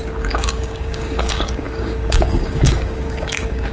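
A person chewing a mouthful of cheese-sauce-covered fries close to the microphone, with scattered soft wet clicks and light crunches.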